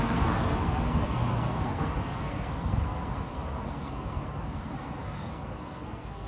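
Outdoor street ambience: a low, noisy rumble that slowly fades, with a single sharp click near the end.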